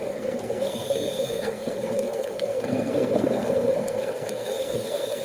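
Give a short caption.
Underwater ambience picked up by a submerged camera: a steady, muffled rush of water with scattered faint clicks.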